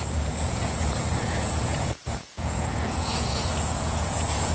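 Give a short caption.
A golf club striking a ball on a full swing.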